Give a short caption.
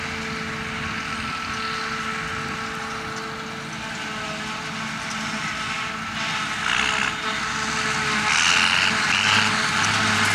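Farm tractor engines running in a field: the Ford 3000 tractor's engine as it drives off.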